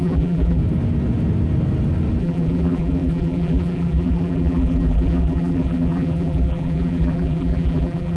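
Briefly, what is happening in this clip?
Passenger airliner's engines heard from inside the cabin, a steady hum while taxiing.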